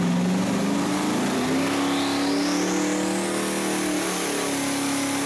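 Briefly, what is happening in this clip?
Twin-turbo 427 LS V8 making a wide-open-throttle dyno pull at 18 psi boost.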